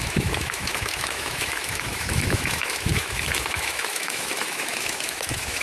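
Light rain: scattered drops ticking on leaves and ground, with low rumbles of wind on the microphone at the start and again about two and a half seconds in.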